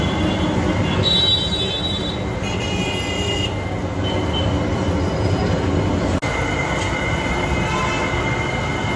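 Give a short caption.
Thick stream of hot masala milk gushing from a boiler's tap into a steel bucket, a steady loud pouring and splashing noise with short high tones coming and going over it.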